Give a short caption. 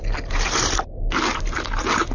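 Fried chicken being bitten and chewed: loud repeated crunching with short breaks between mouthfuls. It ends with a few short, sharp smacks as fingers are licked.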